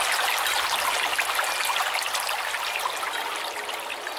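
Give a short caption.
Steady trickling, water-like hiss with many small crackles, fading out gradually.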